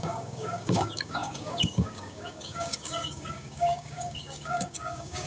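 Chickens clucking: a steady run of short calls throughout. A few sharp clicks cut through, the loudest about half a second in and two more close together about a second later.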